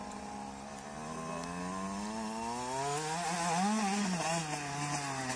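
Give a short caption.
Motocross dirt bike engine revving, growing louder throughout.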